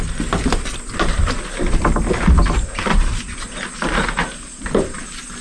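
Footsteps on a wooden deck, an irregular series of knocks and clicks.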